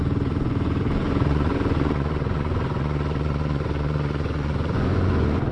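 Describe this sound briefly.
Engine of a motorized outrigger boat running steadily while under way, with the rush of wind and water.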